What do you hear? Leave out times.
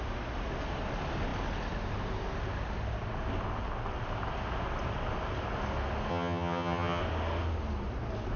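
Road traffic: cars and trucks passing along the street, with engine tones coming and going over a steady low wind rumble on the microphone of a moving bicycle.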